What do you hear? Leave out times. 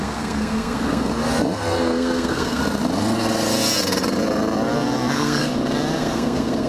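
Yamaha YZ125 two-stroke single-cylinder dirt bike engine heard on board while riding a trail, revving up and dropping back again and again as the rider throttles and shifts.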